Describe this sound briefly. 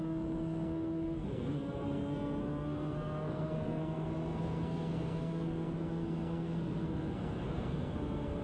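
Yamaha R6 sportbike's inline-four engine running at high revs on track, over a steady rush of wind noise.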